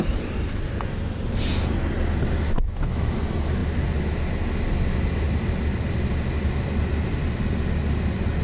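An engine running steadily under way, with a rushing wash of noise over it. A few sharp knocks sound in the first three seconds, the loudest about three seconds in.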